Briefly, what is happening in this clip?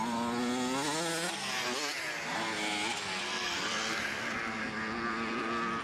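Motocross bikes racing over a jump one after another, their engines revving hard and easing off, with the pitch sweeping up and down with the throttle.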